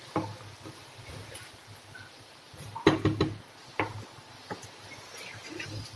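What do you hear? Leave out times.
Wooden spatula stirring chicken pieces through watery gravy in a nonstick pan, with scattered knocks and taps of the spatula against the pan.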